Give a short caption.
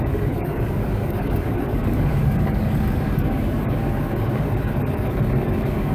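Bulldozer's diesel engine running steadily, heard from inside the cab.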